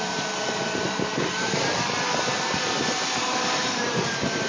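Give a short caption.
iRobot Scooba 230 floor-scrubbing robot running, a steady motor whir with a whine that wavers up and down in pitch again and again.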